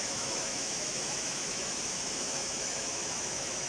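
Steady background hubbub of a busy railway station concourse: a crowd's indistinct voices blended into an even hiss.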